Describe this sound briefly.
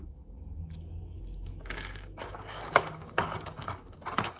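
Small plastic action-figure accessories, spare hands and blasters, being picked out of a plastic blister tray and set down: irregular light clicks, rattles and scrapes.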